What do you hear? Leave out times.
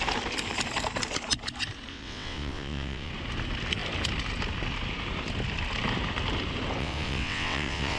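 Wind rushing over an action camera's microphone, mixed with tyre noise and frequent sharp rattles and knocks from a Rocky Mountain Slayer mountain bike riding fast downhill over a rough dirt trail.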